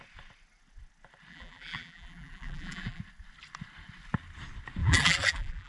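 Footsteps and the rustle of clothing and undergrowth as someone climbs up a brushy pond bank, with scattered small clicks and knocks. A louder brushing scuff comes about four and a half seconds in.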